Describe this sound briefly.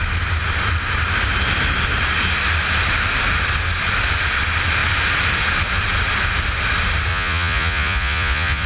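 Wind roaring over the camera's microphone in wingsuit flight.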